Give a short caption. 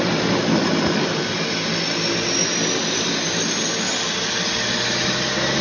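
Seaplane's turboprop engines heard from inside the cockpit as the pilot brings up power for takeoff. A high turbine whine rises steadily in pitch.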